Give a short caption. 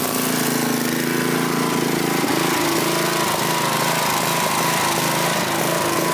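Riding lawn mower's 12.5 hp engine running loudly on nitro fuel through an open muffler.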